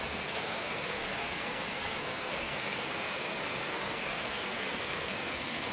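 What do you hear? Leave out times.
Heavy rain falling steadily on palm and broadleaf tree foliage, an even hiss that does not change.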